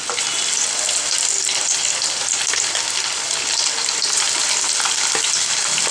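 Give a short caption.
Battered chicken lollipops deep-frying in hot oil: dense sizzling and crackling that grows louder as more pieces go into the pan.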